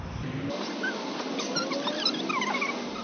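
Many short, high-pitched animal squeaks and chirps, beginning about half a second in.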